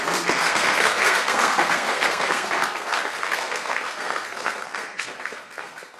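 Audience applauding, loud at first and dying away over the last few seconds.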